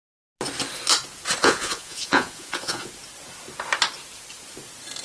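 A small screwdriver clicking and scraping against the corroded metal frame and parts of a G10 air pistol as it is pried apart, with a few sharp clicks a second or so apart and fainter ticks between them. It begins after a moment of dead silence.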